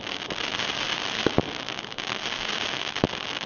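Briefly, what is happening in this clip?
PyroProdukt 7-16 crackling crossette firework battery firing: dense, continuous crackling with many sharp cracks as shots launch and the comets split.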